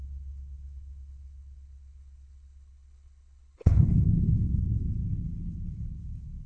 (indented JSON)
{
  "title": "Moyeuvre-Grande, France - Doors",
  "date": "2016-11-12 15:05:00",
  "description": "Playing with 3 different metallic doors, in the underground mine. Doors are coupled because it's an access to 3 tunnels beginning from here.",
  "latitude": "49.25",
  "longitude": "6.05",
  "altitude": "215",
  "timezone": "Europe/Paris"
}